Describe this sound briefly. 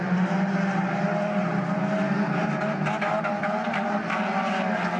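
Several dirt-track race cars running around the oval together, their engines loud and steady.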